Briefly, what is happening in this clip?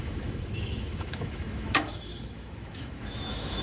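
Steady low rumble of road traffic, with several sharp metallic clinks as biryani is served from a large aluminium pot onto a steel plate.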